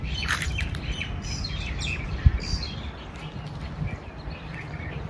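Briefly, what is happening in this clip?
Small birds chirping, many short high chirps coming one after another over a low outdoor rumble.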